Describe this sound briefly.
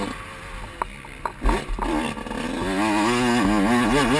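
Motocross dirt bike engine revving as it is ridden round a dirt track, with scattered knocks from the bike over the bumps.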